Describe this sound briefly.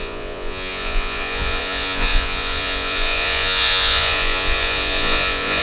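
1996 Suzuki RM250 single-cylinder two-stroke dirt bike engine under way, its pitch climbing and dropping back repeatedly as the rider accelerates, shifts and rolls off the throttle.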